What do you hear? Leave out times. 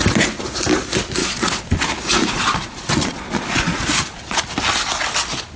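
Cardboard shipping box being unpacked by hand: flaps and white packing material rustling and crinkling.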